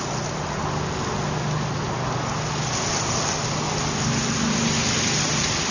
Walhain, Belgique - Wind in barley
A small wind in barley field.
7 August 2016, 14:30